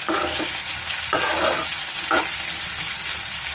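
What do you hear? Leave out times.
Chopped capsicum sizzling in oil alone, with no water added, in a metal kadai, stirred with a spoon that scrapes and taps against the pan a few times.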